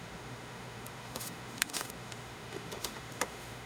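Scattered small, sharp plastic clicks as a wire's terminal pin is worked into a multi-pin wiring connector by hand, beginning about a second in, over a steady low hum.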